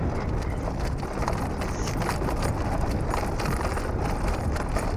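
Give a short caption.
An e-bike riding fast over rough, dry grass: a steady rumble of tyre and wind noise with many small rattling knocks as it bounces over the ground.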